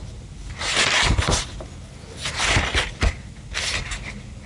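Pages of a paperback book being handled and turned: a few faint paper rustles with a couple of soft taps.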